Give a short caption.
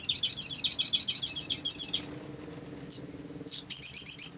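Olive-backed sunbird singing.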